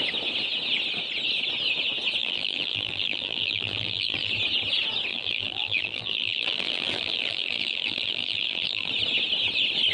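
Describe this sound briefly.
A large flock of baby chicks peeping all at once.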